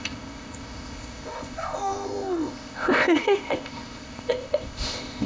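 A domestic cat meows once, long and drawn out, its pitch sliding down, about a second in. A quick cluster of louder short sounds follows, then a brief short call.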